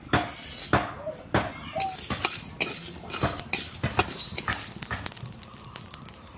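Metal spatula scraping and clinking in an aluminium kadai, stirring whole spices as they roast. The strokes come irregularly, several a second.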